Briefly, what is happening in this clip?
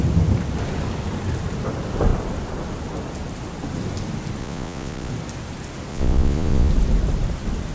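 Steady rain with rolls of thunder.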